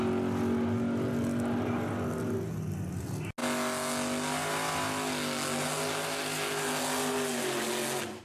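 Drag cars' engines at full throttle running down the strip, steady in pitch. After a cut about three seconds in, a vintage drag car's engine revs high as its rear tyres spin in a smoky burnout, then drops off sharply near the end.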